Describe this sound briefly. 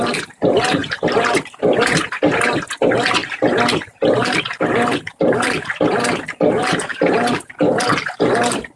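Brastemp 15 kg top-load washing machine agitating a queen-size bedspread in water: rhythmic sloshing and churning in quick, short, regular strokes, each broken by a brief pause.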